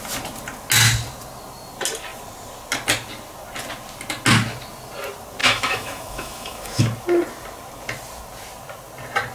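K'nex plastic rods and connectors clicking as they are snapped together and knocking against a wooden tabletop: scattered sharp clicks, the loudest about half a second in and again just before four and a half seconds in.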